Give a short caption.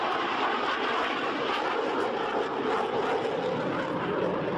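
Saab JAS 39 Gripen fighter's jet engine, a steady loud roar of jet noise as the aircraft flies its display overhead.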